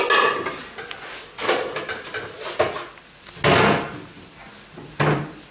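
About half a dozen sharp knocks and clatters of kitchen cupboards and utensils being handled, the loudest a bang about three and a half seconds in.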